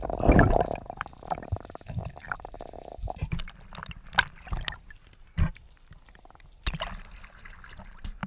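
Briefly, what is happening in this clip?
Water gurgling and sloshing around an underwater action camera during a freedive, in irregular bursts of bubbles and water movement.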